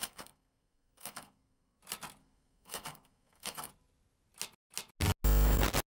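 Manual typewriter keys striking the paper one at a time, slowly and under a second apart, then a few quicker strikes, ending in a louder rattling burst about half a second long.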